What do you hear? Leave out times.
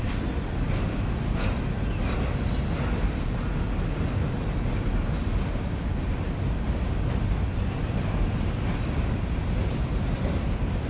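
Coal train's freight cars rolling slowly across a steel girder railway bridge: a steady rumble of wheels on rail, with scattered faint high squeaks.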